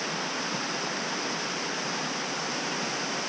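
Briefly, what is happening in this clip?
Steady rush of a small waterfall pouring over rock into a pool.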